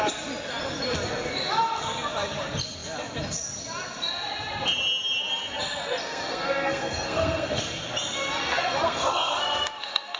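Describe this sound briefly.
Volleyball rally in a gymnasium: ball thuds mixed with players and spectators calling out, echoing in the large hall.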